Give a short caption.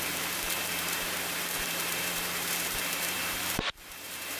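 Cessna's engine at full takeoff power, heard through the headset intercom as a steady hiss over a low hum.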